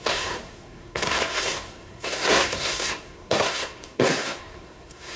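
A metal spoon scraping and crunching through coarse Epsom salt mixed with lavender buds in a plastic mixing tub, in repeated gritty strokes about once a second. Each stroke turns the mix over or presses it against the bottom of the tub to break up clumps of essential oil.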